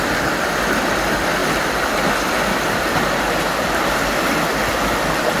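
A small river flowing steadily, its water rushing over and around fallen tree trunks.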